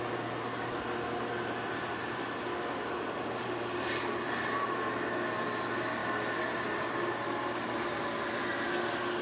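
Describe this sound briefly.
Steady engine drone.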